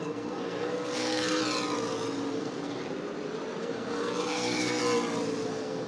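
Super late model stock cars' V8 engines racing at speed, with cars going past twice, about half a second in and again about two-thirds through, their pitch falling as they pass.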